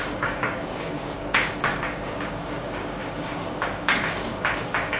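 Chalk writing on a chalkboard: a string of short strokes, with a gap of about two seconds in the middle.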